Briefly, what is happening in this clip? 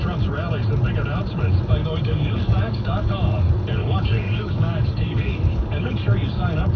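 Steady road and engine noise inside the cabin of a moving car, with a voice from the car radio underneath.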